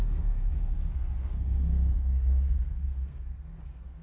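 A deep bass rumble from a promo video's soundtrack, the kind of cinematic swell that closes an advert. It builds to a peak about two and a half seconds in and then fades away, with a faint steady high whine above it.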